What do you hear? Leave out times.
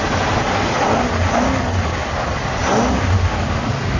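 1961 Pontiac V8 with three two-barrel carburettors (Tri-Power) running steadily with a low hum, heard up close in the open engine bay.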